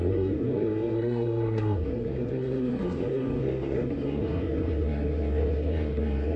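A 2017 Yamaha YXZ1000R SS side-by-side's three-cylinder engine running under way. Its pitch drops sharply about two seconds in, then holds steady.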